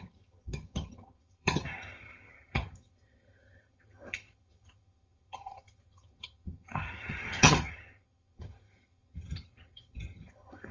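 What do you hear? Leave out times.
Close-miked eating: chewing and mouth sounds, with a knife and fork clicking and scraping on a plate.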